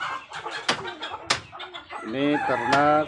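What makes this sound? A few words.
rooster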